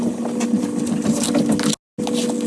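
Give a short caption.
Pen scratching on paper as a planner page is written in.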